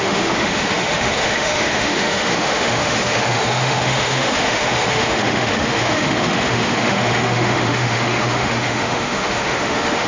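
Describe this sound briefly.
Prewar tinplate toy trains running on the layout: a steady whir and rattle of their motors and wheels on the tin track, over a low steady hum. It swells and fades gently as trains pass close by.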